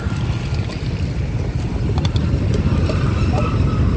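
Steady low rumble of wind buffeting the microphone outdoors by open water, with a few faint clicks partway through.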